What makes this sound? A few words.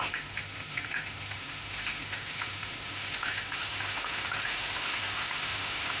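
frying fish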